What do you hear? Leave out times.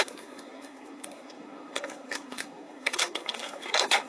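Hands handling and flapping stiff striped fabric pieces on a workbench, in bursts of quick rustling and clicking over a steady hum.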